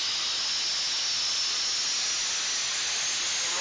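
Steady rushing hiss of airflow and engine noise inside a small aircraft's cockpit, with a faint high whine that slowly rises in pitch as the plane dives to regain airspeed.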